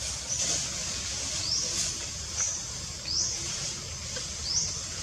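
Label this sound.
bird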